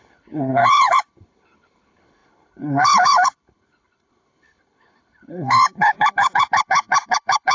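Goose call blown by a hunter: two drawn-out honks, each breaking upward from a low moan, then a fast run of short clucks, about six a second, near the end.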